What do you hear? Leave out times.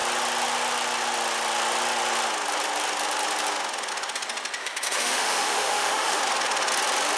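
Toro Recycler 22-inch mower's small single-cylinder four-stroke engine running.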